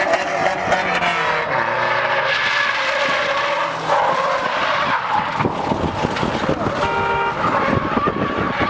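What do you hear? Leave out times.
Car engine revving hard, its pitch rising and falling, with tyre squeal and skidding as a car drifts sideways on asphalt.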